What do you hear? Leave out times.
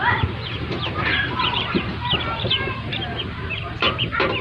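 A brood of newly hatched ducklings peeping: many short, high calls overlapping without a break, with a few louder calls standing out now and then.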